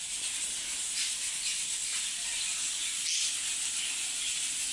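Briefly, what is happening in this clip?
Meat frying in a pan on a gas stove, a steady sizzle that grows louder. A few short crackles break through it.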